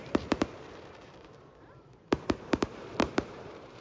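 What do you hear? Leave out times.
Aerial firework shells bursting in two quick volleys of sharp bangs.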